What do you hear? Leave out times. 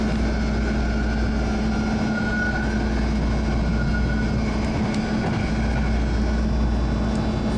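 Interior ride noise of a BART train at speed: a loud, steady rumble with a low hum.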